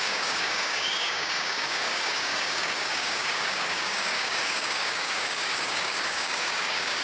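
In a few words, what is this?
applause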